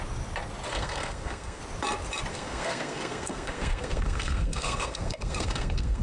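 Wind buffeting the microphone, with crinkles, rubs and a few light knocks as an aluminium-foil stove windscreen and a metal pot are handled.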